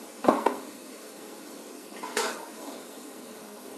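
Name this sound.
kitchenware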